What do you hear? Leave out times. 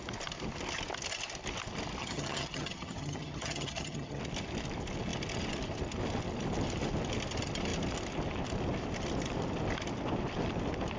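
Mountain bike riding down a rough dirt singletrack. The tyres crunch over dirt and stones, the bike rattles, and wind buffets the microphone.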